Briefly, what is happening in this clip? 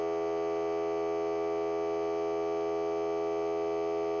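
Ryobi 18V cordless 1-gallon air compressor running continuously at a steady pitch, pumping air through the hose to inflate a car tire.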